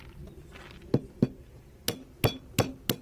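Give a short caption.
Walnuts being cracked with a hand-held stone against a flat stone.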